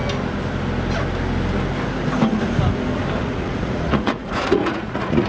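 Excavator engine running with a steady low drone while its bucket works in a trench. From about four seconds in come several sharp knocks and scrapes of the bucket against rocky soil.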